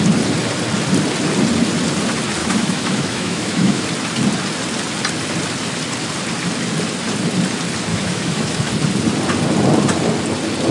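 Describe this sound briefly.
Thunderstorm: steady rain falling.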